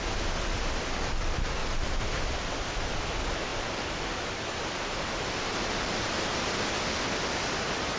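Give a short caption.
Rain in a passing thunderstorm, a steady rushing hiss, with gusts of wind buffeting.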